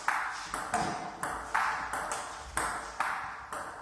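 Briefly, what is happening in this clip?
Table tennis rallies: balls clicking off the bats and bouncing on the tables in quick, irregular runs, with rallies going on at more than one table at once. Voices come in now and then.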